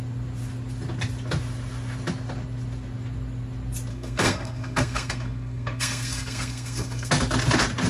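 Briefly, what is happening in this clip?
Steady low room hum with scattered knocks and clicks of someone moving about and handling things out of sight.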